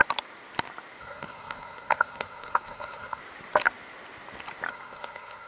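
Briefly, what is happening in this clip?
Underwater sound in shallow sea water: a faint steady hiss with a thin high tone.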